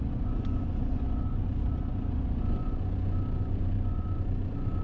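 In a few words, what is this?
reversing alarm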